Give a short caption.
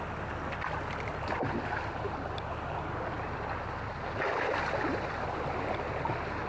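Small creek running steadily in the background, with a few sharp clicks and knocks.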